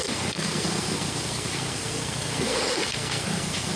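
Dark-eyed juncos giving short, sharp high chip calls: two near the start and three more near the end, over a low background rumble.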